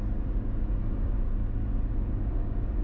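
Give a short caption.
A car being driven: a steady low rumble of engine and tyres on the road, with the engine note shifting a couple of times and a few faint ticks.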